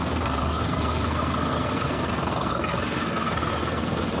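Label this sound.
tractor engine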